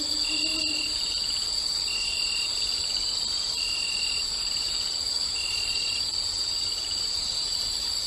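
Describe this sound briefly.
Night-time insect chorus.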